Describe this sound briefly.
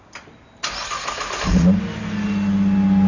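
Nissan GT-R50 by Italdesign's twin-turbo V6 being started.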